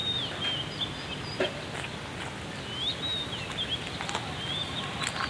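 Small birds calling in the background: short, high, thin chirps that rise and fall, coming in little groups several times, over a faint steady outdoor hum with a few soft clicks.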